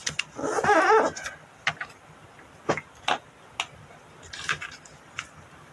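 Light taps and crinkles of folded origami paper being handled and laid flat on a cutting mat, with sharp clicks near the start, about three seconds in and near the five-second mark. About a second in, a short wavering whine sounds.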